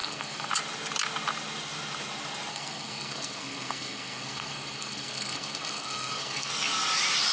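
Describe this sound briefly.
Hands working a metal bar clamp and a glued cedar box on a plastic-covered bench.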